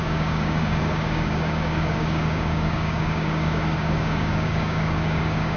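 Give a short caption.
Light aircraft's piston engine and propeller droning steadily in cruise, heard from inside the cockpit.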